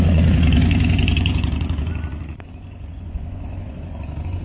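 Cruiser motorcycle with a V-twin engine passing close by, its engine loud and pulsing, fading as it rides away over the first two seconds. About two and a half seconds in, the sound gives way abruptly to a much quieter outdoor background with a few faint bird chirps.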